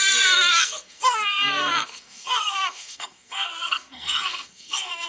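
Newborn baby crying: a long loud wail that breaks off about a second in, then a run of shorter wails, each falling in pitch, that grow briefer and quieter toward the end.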